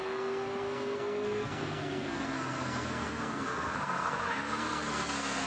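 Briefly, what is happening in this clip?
Mid-1960s Chevrolet Corvette's built 400 small-block V8 being driven hard around a race track. It revs freely, and its pitch climbs and falls again and again through gear changes and corners.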